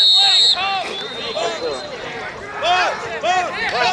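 A referee's whistle blows once, a loud, steady, high blast of under a second, followed by scattered shouts and calls from players and spectators across the field.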